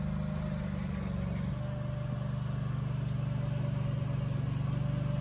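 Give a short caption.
Dingo compact tracked loader's engine running steadily as the machine works across a gravel bed, with a thin steady whine above the low engine hum. The engine note shifts a few times as the machine moves.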